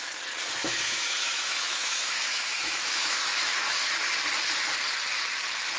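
Beer splashing into a hot frying pan of olive oil around a seitan roast, sizzling and hissing hard as it boils off; the hiss swells over the first second and then holds, with a light knock about a second in.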